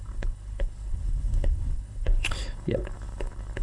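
Stylus tip ticking against a tablet's glass screen while handwriting, a sharp tap every few tenths of a second. About two and a half to three seconds in there is a brief louder noise followed by a soft thump.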